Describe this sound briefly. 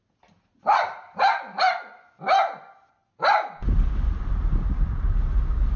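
Small dog barking: a few faint sounds first.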